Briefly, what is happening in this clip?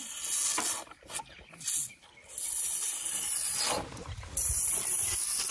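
A young elephant sucking milk from a feeding bottle.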